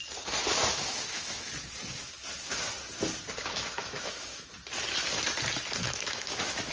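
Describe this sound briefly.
Thin plastic grocery bags rustling and crinkling as items are lifted out of them and set on a table, with a few light knocks of packages being put down.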